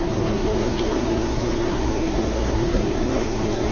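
Steady electrical hum of several low tones over a background hiss, with one faint click about a second in.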